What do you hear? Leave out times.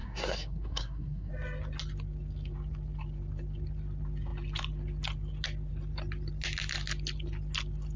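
Close-miked mouth sounds of a person chewing fish, with scattered wet smacks and clicks over a steady low hum.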